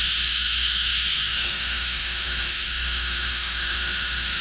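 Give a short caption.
Small cordless pen-style pet trimmer running with a steady high buzz while it trims the hair on a Yorkshire terrier's ear.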